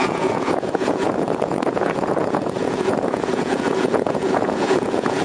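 Steam-hauled passenger train running along the track, its steady rolling noise heard from an open coach window with wind buffeting the microphone.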